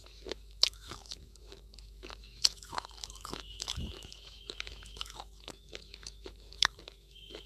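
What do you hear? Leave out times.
Close-miked crunching and chewing of a hard white chalk-like block in the mouth, with many sharp irregular crunches.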